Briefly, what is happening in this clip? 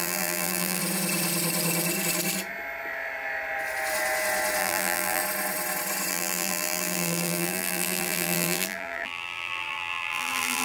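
Wood lathe spinning a figured maple bowl blank while a turning gouge cuts it: a steady hum with the hiss and scrape of the tool peeling off shavings. The sound breaks off and shifts in pitch a few times.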